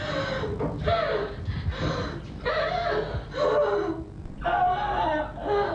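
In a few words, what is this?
crying woman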